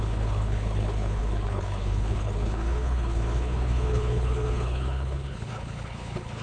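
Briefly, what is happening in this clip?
Diesel engine of heavy construction machinery running loud and steady, with its pitch shifting briefly.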